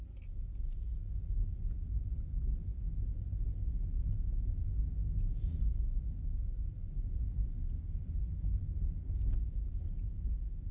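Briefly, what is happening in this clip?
Car driving slowly, heard from inside the cabin: a steady low rumble of engine and tyres.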